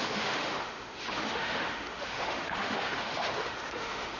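Small waves washing up a sandy shore, swelling and easing, with wind on the microphone. A few short clicks or knocks come about two-thirds of the way through.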